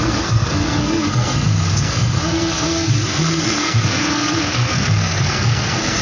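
A motor vehicle on the move, with steady engine and road noise and a low hum that swells and fades every second or so.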